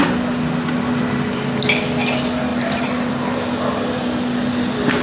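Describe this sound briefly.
A big spoon scooping mango pickle out of a steel pot and tipping it into a plastic jar: scattered clinks and knocks of the spoon against the pot, about five.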